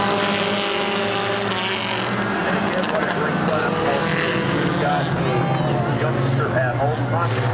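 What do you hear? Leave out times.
A field of small four-cylinder Hornet-class dirt track cars racing together, several engines revving up and down at once as they go through the turns.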